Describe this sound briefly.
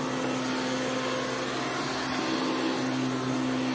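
Stick vacuum cleaner running as its floor head is pushed over a tile floor: a steady motor hum and rush of air.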